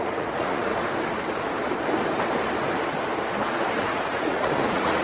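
Steady rushing and splashing of river water as a herd of elephants swims across a fast current.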